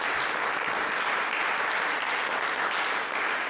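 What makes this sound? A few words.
audience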